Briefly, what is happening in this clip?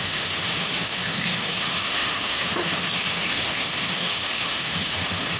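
Marinated chicken pieces frying in shallow hot oil in a pot.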